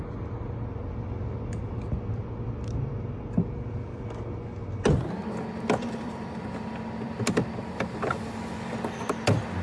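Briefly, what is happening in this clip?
Plastic interior trim panel over a 1991 Nissan 240SX's seatbelt retractor being pulled and worked loose by hand, giving scattered sharp clicks and knocks as its clips are fidgeted.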